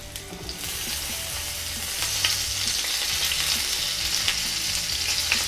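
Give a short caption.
Chicken seekh kebabs sizzling in hot oil in a frying pan, with small crackles, while one is held against the pan with wooden spoons to cook an underdone end.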